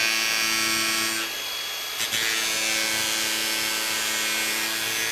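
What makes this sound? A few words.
angle grinder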